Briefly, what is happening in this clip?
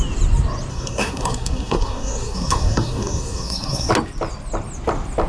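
Steel pipe wrench working a loose roofing bolt on a fibre-cement roof: a few sharp metal clicks and knocks as the jaws slip and bite.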